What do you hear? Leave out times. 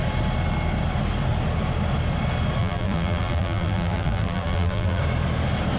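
A 42 hp LS compact tractor's diesel engine running steadily as the tractor drives along.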